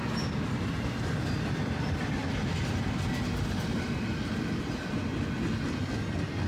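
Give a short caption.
Double-stack intermodal container freight train rolling past at close range: a steady rumble and clatter of steel wheels on the rails.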